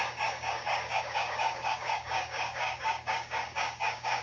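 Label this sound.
model locomotive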